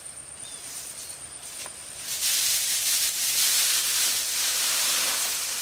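Rustling noise that starts about two seconds in and then goes on evenly, over a faint steady high-pitched tone.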